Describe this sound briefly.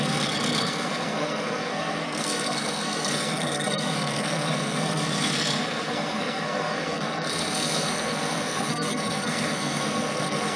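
Colchester lathe running at a steady note while the tool takes light cuts on a plastic sheet disc held only by friction.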